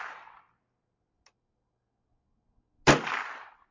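Two shots from a scoped Ruger .22 rifle: the dying tail of one shot at the start, then a sharp crack about three seconds in. Each echoes out over about half a second, with a faint tick between them.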